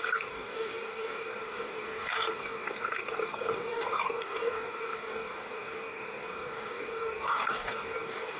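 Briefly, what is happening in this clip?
Swimming-pool water heard underwater: a muffled wash of water over a steady hum.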